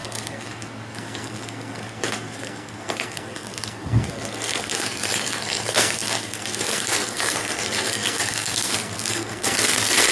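Plastic courier mailer bag being cut with scissors and pulled open, its plastic crinkling in irregular crackles. The crackling grows louder and denser near the end as the clear inner plastic bag is handled. There is one low thump about four seconds in.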